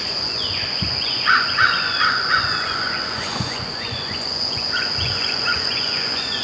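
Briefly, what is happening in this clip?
Spring woods ambience: a steady high insect drone.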